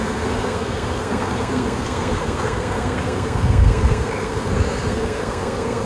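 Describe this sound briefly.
Honeybees buzzing steadily around an open nucleus hive, a low even hum.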